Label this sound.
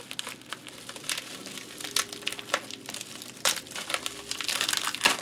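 bubble wrap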